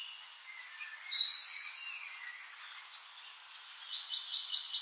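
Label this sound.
bird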